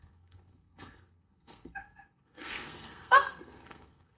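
Actors laughing: scattered breathy snickers, then a loud, high-pitched burst of laughter a little past three seconds in.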